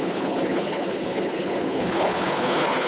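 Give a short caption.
McCulloch 310 two-stroke chainsaw, just fitted with a carburetor kit, being pull-started.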